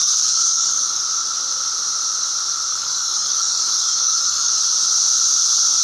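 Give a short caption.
A dense chorus of 17-year periodical cicadas in the treetops.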